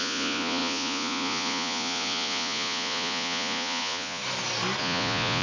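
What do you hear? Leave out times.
Dodge Ram pickup's Cummins turbodiesel straining at high revs under full load while pulling a weight sled. Its pitch climbs a little, holds steady for most of the pull.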